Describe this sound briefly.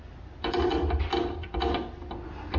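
Clicks and taps of a screwdriver and thin bell wires being worked into the terminal block on the back of a garage door opener's motor unit.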